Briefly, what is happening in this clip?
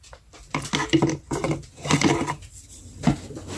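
Slow cooker being handled: a few soft knocks and scrapes of its lid and a spoon against the pot.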